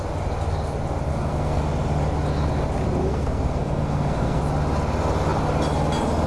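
A vehicle engine running steadily close by: a loud, even low hum. A few light clicks come near the end.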